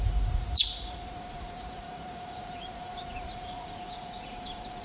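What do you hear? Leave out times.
Yellow-bellied marmot giving its alarm call.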